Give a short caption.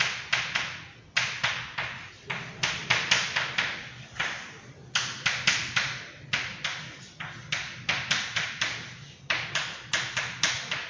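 Chalk tapping and scratching on a chalkboard while an equation is written.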